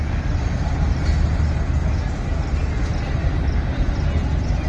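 Passenger train rolling away slowly down the track, a steady low rumble of its coaches on the rails.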